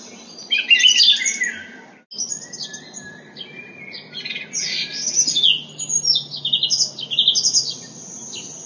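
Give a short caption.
Forest birds chirping in quick, repeated phrases, several overlapping.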